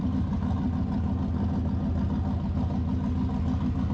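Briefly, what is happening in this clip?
Supercharged 5.4-litre V8 of a Ford SVT Lightning pickup idling steadily and loudly.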